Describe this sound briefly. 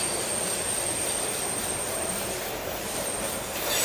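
A train running on rails.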